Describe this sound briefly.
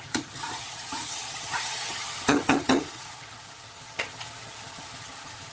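A metal ladle stirring carrot, pea and potato curry as it sizzles in a kadhai, scraping and knocking against the pan in several clusters.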